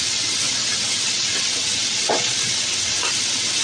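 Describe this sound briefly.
Ground beef sizzling steadily as it fries in a skillet.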